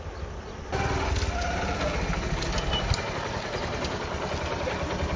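Small motorcycle engine running with a steady low, rapid putter, getting louder about half a second in as the bike comes close.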